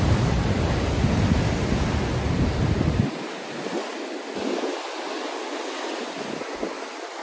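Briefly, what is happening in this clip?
Ocean swell breaking and washing over a rock ledge.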